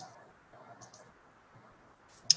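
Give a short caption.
Computer mouse clicks: two faint clicks.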